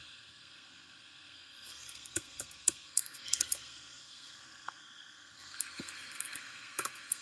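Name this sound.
keyboard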